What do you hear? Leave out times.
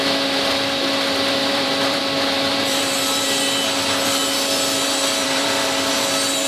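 SawStop table saw running steadily with its blade spinning free and not cutting: a constant hum with a steady higher whine over a rushing hiss of air, as from the saw and its dust extraction.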